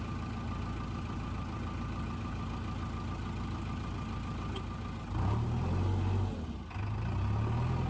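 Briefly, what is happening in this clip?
JCB 3DX backhoe loader's diesel engine, heard from the cab, running and revving up repeatedly as the loader drives and raises its loaded front bucket.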